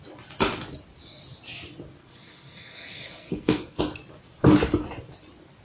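Small steel parts of a disassembled black-powder revolver clicking and knocking against its grip frame as they are fitted by hand. There is a sharp click about half a second in, a quick cluster of knocks in the middle, and the loudest knock just after, with light rubbing between.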